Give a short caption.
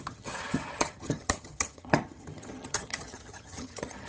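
Laser-cut plywood gears being pressed out of their sheet by hand: a run of small, irregular wooden snaps and clicks.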